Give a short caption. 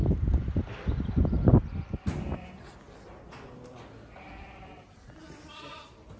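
A livestock lorry pulling away with a loud low rumble and scattered knocks.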